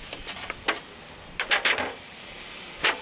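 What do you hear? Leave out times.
Raw seasoned chicken wings set one at a time onto the hot steel grates of a charcoal drum smoker preheated to 300 degrees.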